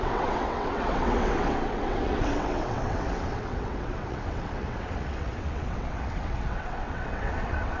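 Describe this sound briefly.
Wind rushing over the camera microphone and tyre noise as an electric bicycle rides over wet pavement.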